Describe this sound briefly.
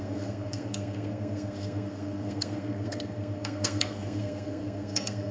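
A steady low hum with a few light clicks and small metallic taps scattered through it, some in short clusters, from hands working on a bicycle disc brake caliper.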